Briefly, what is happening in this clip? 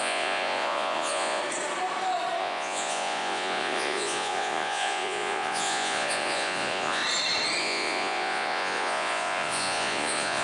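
Basketball game in a sports hall: the ball bouncing on the court floor as it is dribbled, with spectators' voices and shouts echoing in the hall.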